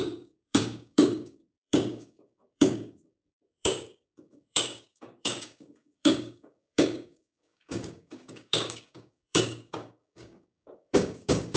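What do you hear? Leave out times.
Hammer blows on masonry: a few scattered strikes.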